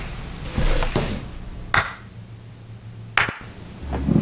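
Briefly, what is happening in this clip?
A slow clap.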